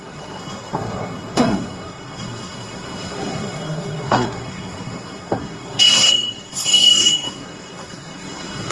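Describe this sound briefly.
Scattered knocks and bumps of equipment being handled over a steady background hum.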